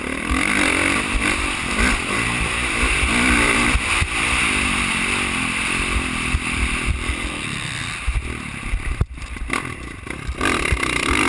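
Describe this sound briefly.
Dirt bike engine under hard riding, its pitch climbing and falling again and again as the throttle is worked, with wind rumbling on the helmet-mounted microphone.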